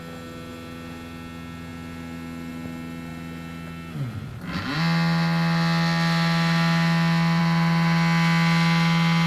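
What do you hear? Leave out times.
Stepper motors of a homemade XY table whining as they drive the axes through several moves.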